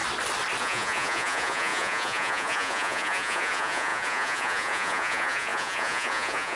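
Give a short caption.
Audience applauding.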